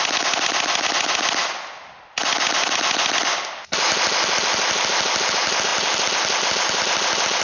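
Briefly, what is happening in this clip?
Hand-cranked 9mm Gatling gun firing rapid full-metal-jacket rounds in long strings.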